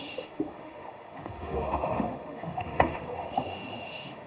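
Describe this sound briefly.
Scuba diver breathing through a regulator under water.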